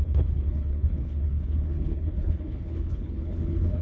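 Steady low road rumble of a car being driven, heard from inside the cabin.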